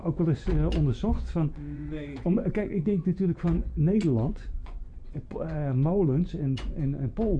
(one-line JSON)
{"title": "naar boven onder de molenkap zonder te malen - over molentermen als zwichten", "date": "2011-07-09 14:55:00", "description": "molentermen in de nederlandse taal", "latitude": "52.15", "longitude": "4.44", "altitude": "1", "timezone": "Europe/Amsterdam"}